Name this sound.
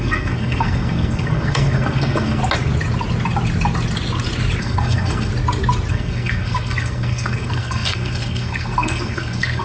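room hum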